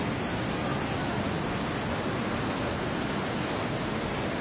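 Steady loud rush of a muddy flash-flood torrent pouring down a street, an even roar of water with no breaks.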